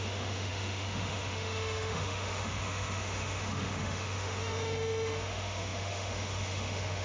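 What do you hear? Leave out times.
Heavy diesel machinery of a sand pit, excavators and dump trucks, running with a steady low engine drone.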